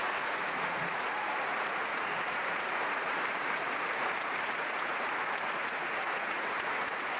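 Audience applauding, a steady, loud wall of clapping.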